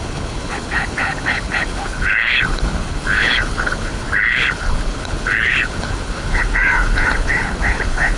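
Duck quacking: a quick run of short calls, then four louder quacks about a second apart, then another quick run of calls.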